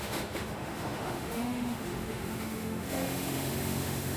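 Motorcycle engine idling steadily, growing a little louder about three seconds in.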